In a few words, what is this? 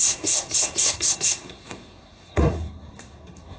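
washing machine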